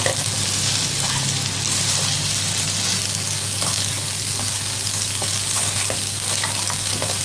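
Okra and potato pieces sizzling steadily in hot oil in a metal kadhai, stirred now and then with a spatula that scrapes against the pan.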